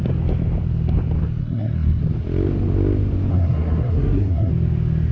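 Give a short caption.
Motorcycle engine running while riding at a steady pace, its pitch shifting briefly a few times as the revs change.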